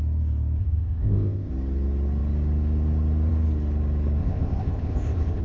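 Off-road vehicle's engine running under load on a dirt trail, its pitch rising about a second in as it speeds up, then holding steady.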